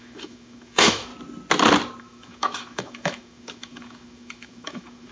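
Plastic Nerf blaster being handled and laid down on a wooden table: two loud knocks about half a second in, then a string of small clicks and taps as hands work at the blaster.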